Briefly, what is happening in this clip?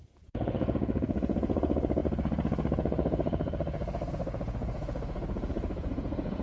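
Firefighting helicopter flying overhead with a water bucket slung beneath it.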